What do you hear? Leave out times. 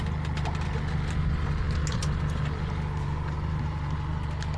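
A boat engine idling with a steady low hum, with a few light clicks and knocks over it.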